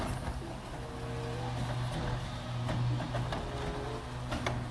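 Front-loading garbage truck with an automated cart-lifting arm: the diesel engine runs and gets louder about two and a half seconds in as the hydraulic arm lifts a wheeled trash cart, with a few knocks from the cart and arm, the clearest near the end.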